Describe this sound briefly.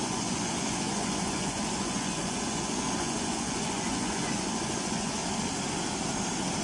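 Light turbine helicopter running on the ground with its main and tail rotors turning: a steady engine and rotor noise.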